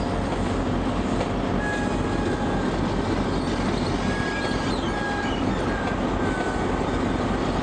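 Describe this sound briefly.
A First Great Western HST (InterCity 125) moving slowly through the station.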